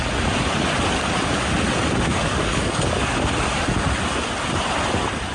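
Wind buffeting the microphone over the wash of waves against a sailboat's hull while it sails through choppy sea: a steady rushing noise with an uneven low rumble.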